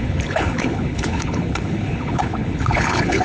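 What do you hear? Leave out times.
Shallow pond water splashing as bamboo rods are worked and pulled out of it, with a few light clicks and knocks.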